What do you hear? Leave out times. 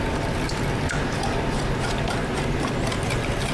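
Wire whisk beating eggs and sugar in a glass bowl, its wires clicking against the glass at irregular intervals.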